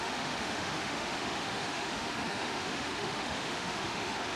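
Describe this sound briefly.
Tinago Falls, a tall waterfall, pouring steadily into its plunge pool: a loud, even rush of falling water.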